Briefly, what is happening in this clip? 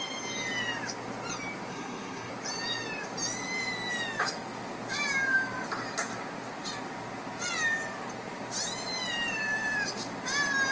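Recorded cats and kittens meowing, played from a video through an iPad's speaker.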